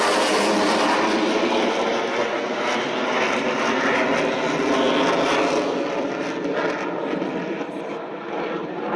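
Loud jet roar of a Saab JAS 39 Gripen fighter's single turbofan engine as it passes low overhead, slowly fading as the jet climbs away. An abrupt cut near the end leaves a quieter Mi-24 helicopter.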